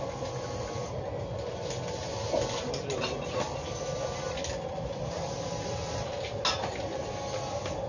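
Short hisses of aerosol spray paint over a steady mechanical hum, with a sharp knock about six seconds in.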